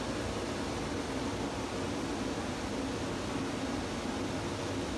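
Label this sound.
blower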